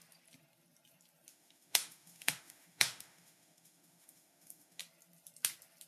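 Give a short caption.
Wood fire crackling in a stove: irregular sharp pops and snaps, over a faint steady hum.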